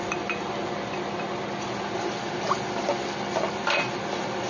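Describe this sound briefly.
Stirring and scraping in a non-stick frying pan as masala paste is mixed into sautéing onions and tomatoes, over a steady sizzle of frying. Scattered short taps and scrapes of the utensil against the pan.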